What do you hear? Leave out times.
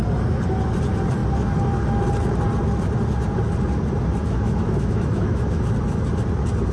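An Airbus A330-900neo's Rolls-Royce Trent 7000 turbofans spooling up to takeoff thrust, heard from inside the cabin.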